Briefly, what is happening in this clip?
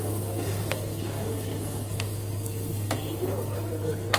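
Chicken chaap sizzling on a large flat iron griddle while a long metal spatula scrapes across the hot surface and scoops up the meat.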